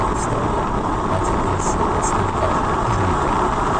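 A car driving: loud, steady road and engine noise with a low rumble.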